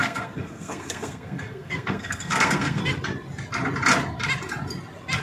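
Cockatiel clambering about a wire birdcage: irregular rattling and scraping as its claws and beak catch on the metal bars.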